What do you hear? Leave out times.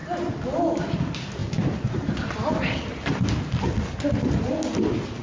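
Hoofbeats of a horse cantering under a rider on soft, churned dirt arena footing, an irregular run of dull strikes.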